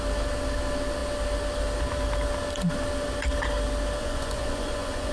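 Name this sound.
computer mouse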